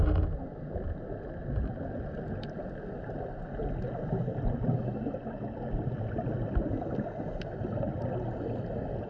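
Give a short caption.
Underwater sound heard through a camera housing: a steady, muffled gurgling rush of scuba divers' exhaled regulator bubbles.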